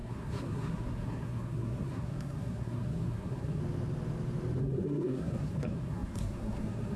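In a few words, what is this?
truck engine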